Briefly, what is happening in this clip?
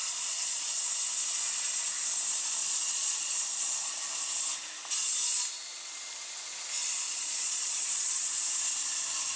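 Prescott PT0823505 corded electric circular saw cutting through a thick wooden beam, its loudness shifting as the blade bites and eases.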